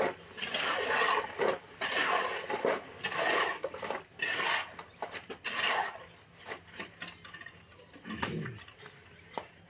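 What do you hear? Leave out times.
Shovels scraping through wet concrete and knocking against concrete-carrying pans as they are filled by hand, a run of irregular scrapes and clanks.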